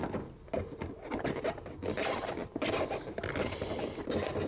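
Hands tucking a Tannus Armour foam tire liner into a fat-bike tire and rim: irregular rubbing and scraping of foam and rubber against the rim, with a few short clicks.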